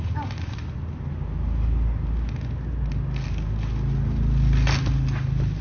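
Plastic bubble wrap rustling and crinkling as it is pulled off a box and bunched up by hand, with a few sharper crackles, the loudest about four and a half seconds in.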